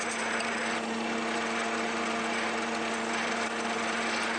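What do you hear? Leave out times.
Milling machine spindle running while drilling into an aluminium cylinder.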